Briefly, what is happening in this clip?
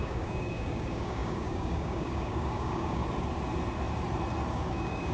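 Steady, loud jet turbine noise.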